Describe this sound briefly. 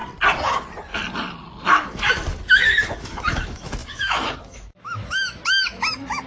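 Puppies yelping and barking in short, separate bursts.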